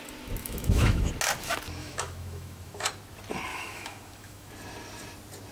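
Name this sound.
cordless drill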